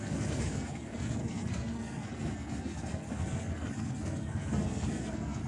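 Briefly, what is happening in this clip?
Inside a moving intercity coach at the driver's seat: the bus's engine drone and road noise at cruising speed, loud and steady.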